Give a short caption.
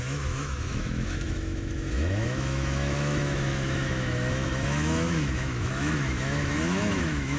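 Snowmobile engine running steadily.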